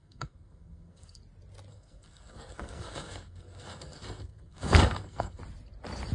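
Clear plastic bag crinkling and rustling as a cat crawls around inside it, in irregular bursts with a sharp tick about half a second in, the loudest rustle about four and a half seconds in.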